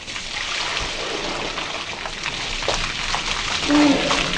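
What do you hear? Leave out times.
Water pouring from above and splashing onto people's clothes, a steady splashing rush.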